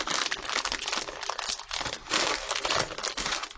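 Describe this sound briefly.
A foil-and-plastic wrapper of a 2020 Donruss Optic football fat pack crinkling and tearing as it is ripped open by hand, in a continuous run of sharp crackles.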